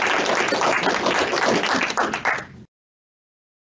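A small group of people clapping their hands, thinning out and cutting off abruptly about three seconds in.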